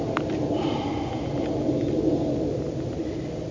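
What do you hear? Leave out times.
A man whispering a few short phrases, over a steady low background noise.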